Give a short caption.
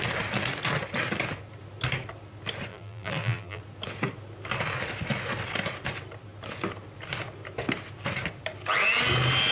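Electric hand mixer beating flour mixture in a plastic bowl. A few light knocks and clicks come first.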